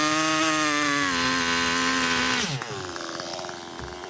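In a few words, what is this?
chainsaw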